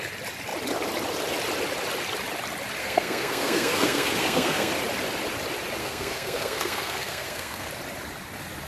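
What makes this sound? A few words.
waves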